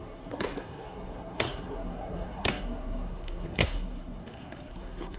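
Thin vinyl architectural film being handled and lifted by hand, giving sharp crackles and clicks about once a second, with smaller ones near the end.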